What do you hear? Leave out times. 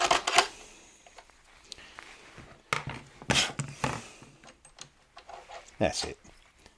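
Hand-held round file rasping back and forth in a tight metal pin hole in the tank's suspension, in rapid strokes, enlarging the bore so the pin goes through loose.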